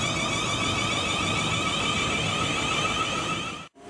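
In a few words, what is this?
train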